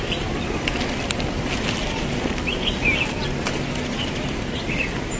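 Birds chirping now and then over a steady background of outdoor noise.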